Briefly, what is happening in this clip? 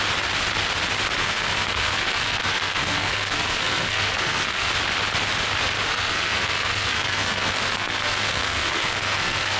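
Steady hiss and crackle of an old film soundtrack, with a low hum underneath and a few faint clicks.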